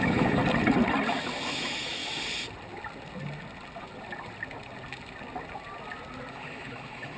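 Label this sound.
water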